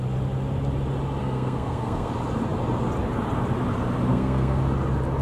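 An engine running with a steady low hum, getting slightly louder over the few seconds.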